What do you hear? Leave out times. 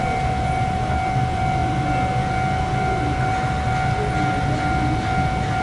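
Railway level crossing warning signal sounding a steady high tone while the barriers are down, over a low steady rumble.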